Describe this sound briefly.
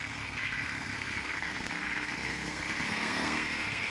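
Steady vehicle noise: an even hiss with a low, constant running sound underneath, with no sharp impacts.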